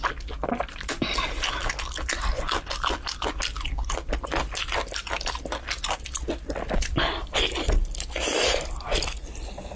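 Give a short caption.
Close-up biting and chewing of braised donkey intestine, a run of short mouth clicks broken by a few louder bites.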